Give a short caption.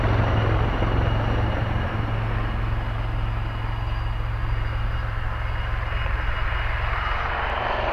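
AgustaWestland AW159 Wildcat helicopter in a low hover: a steady rotor beat with the whine of its twin turboshaft engines and the rush of rotor downwash.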